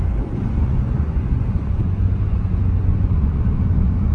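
Mini Cooper driving at a steady cruise, heard from inside the cabin: a steady low engine drone with tyre and road noise.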